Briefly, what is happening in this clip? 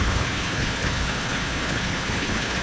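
Thunderstorm: rain hissing steadily.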